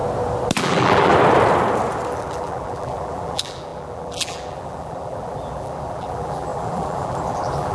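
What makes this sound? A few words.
shotgun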